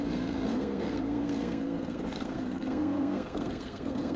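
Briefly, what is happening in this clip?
Dirt bike engine running hard, its pitch rising and falling constantly as the throttle is worked, with scattered short clicks and clatter over the top.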